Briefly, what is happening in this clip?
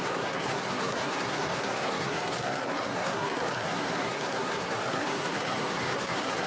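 Steady rain falling on a corrugated tin roof: a dense, even patter of drops that holds at one level throughout.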